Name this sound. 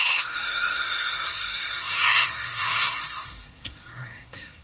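rotary tool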